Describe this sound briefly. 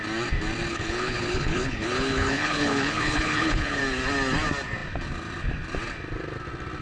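Dirt bike engine running under load on a rough trail, its pitch rising and falling with the throttle.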